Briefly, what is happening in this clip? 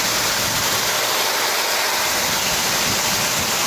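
High-pressure water jets of a touchless automatic car wash blasting a car: a loud, steady hiss of spray.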